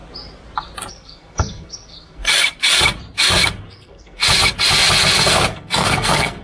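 Worx WU175 20 V cordless drill driver driving a screw into a wooden board in five short bursts, the longest a little over a second. Birds chirp faintly before the drill starts.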